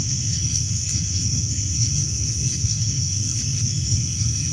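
Crickets chirping in a steady high-pitched chorus over a low, even rumble, with a few faint ticks.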